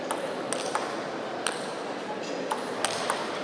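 Table tennis rally: the ball clicking sharply off bats and table, about seven hits at an uneven pace, over steady background noise.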